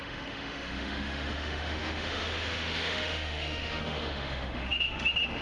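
Low, steady vehicle engine rumble at a busy construction site, growing louder about half a second in, under a general hiss of street noise. A few short high beeps sound near the end.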